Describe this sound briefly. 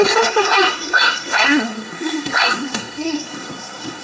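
A baby laughing in high-pitched, wavering squeals.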